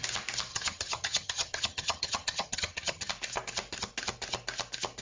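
Deck of oracle cards being shuffled by hand: a quick, even run of card clicks, about ten a second.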